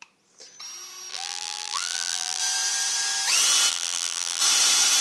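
Power drill with a twist bit drilling a hole through a thin plastic food container. The motor whine starts about half a second in and steps up in speed three times.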